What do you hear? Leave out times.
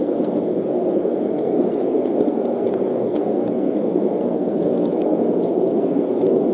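Steady rushing background noise from the outdoor microphone of an eagle-nest camera, with a few faint ticks over it.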